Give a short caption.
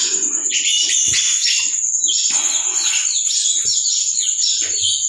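Many small birds chirping busily over a steady high-pitched whine.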